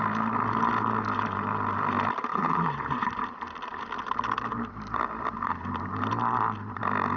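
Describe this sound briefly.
Muffled underwater noise picked up by an action camera in its waterproof housing hanging on a jigging line: a steady rush with many small knocks and clicks against the housing. A low droning hum comes and goes beneath it, sliding in pitch a couple of times.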